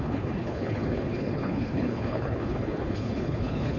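Steady low rumbling ambient noise of a large shopping-mall atrium, with no distinct event standing out.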